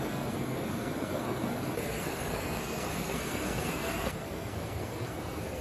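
Waterfall pouring into a rock pool: a steady rush of falling water, slightly softer in the last second or two.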